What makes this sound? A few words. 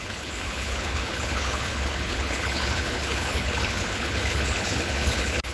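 background noise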